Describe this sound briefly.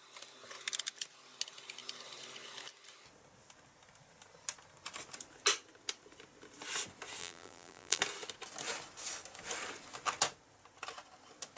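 Small sharp plastic clicks and taps from a Fujitsu LIFEBOOK A573/GX laptop's case being taken apart by hand.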